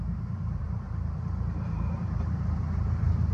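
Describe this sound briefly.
Low engine rumble of a passing road vehicle.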